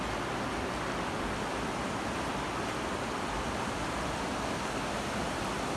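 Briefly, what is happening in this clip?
Steady rush of the Virgin River running over shallow rocky riffles.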